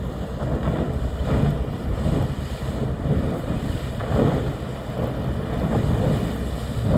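Tugboat engine running as its bow breaks through harbor ice, with water and broken ice churning at the bow. Wind buffets the microphone in uneven gusts.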